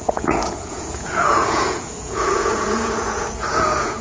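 Honeybees buzzing in flight, two faint passes that swell and fade, with a few light clicks in the first half-second.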